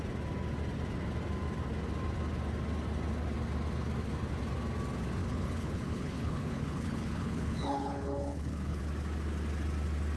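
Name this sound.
diesel locomotive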